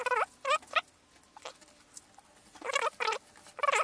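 Short, high squeaks that waver in pitch as fingers press and slide along a fresh fold in a sheet of A4 paper. There are three quick squeaks at the start, then a pause, then three more near the end.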